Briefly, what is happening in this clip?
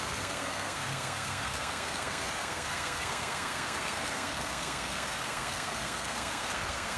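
Steady rain falling on leaves and potted plants, an even, unbroken patter.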